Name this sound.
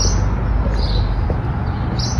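bird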